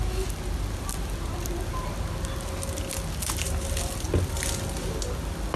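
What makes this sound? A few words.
packaging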